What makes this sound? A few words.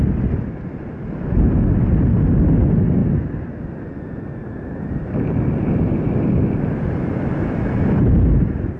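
wind noise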